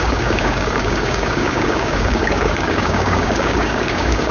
Neptunbrunnen, Hauptpl., Linz, Österreich - fountain
Linz, Hauptplatz, main square, fountain
(Sony PCM D50)
Oberösterreich, Österreich